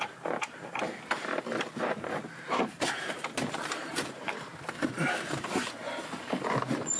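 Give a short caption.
Irregular knocks, clicks and rustling from hands working inside a car's back seat area, around the rear seat and rear window.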